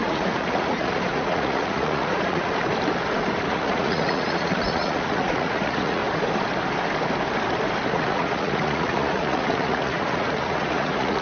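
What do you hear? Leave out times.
River in spate after a storm: muddy floodwater rushing through rapids, a steady full roar of white water.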